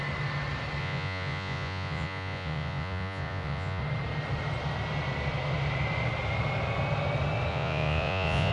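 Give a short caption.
Airbus A319-132's twin IAE V2500 turbofan engines at takeoff power during the takeoff roll.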